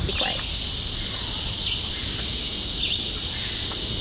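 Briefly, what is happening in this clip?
Woodland ambience.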